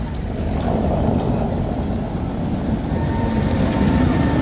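Tatra T3 tram approaching on cobbled street track and rolling past close by, a low rumble of wheels and running gear that grows gradually louder. A faint steady whine comes in about three seconds in.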